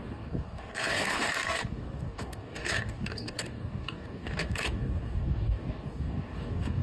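Die-cast toy cars clattering against each other in a bowl as a hand rummages through them: a dense rattle about half a second in, then scattered sharp clicks.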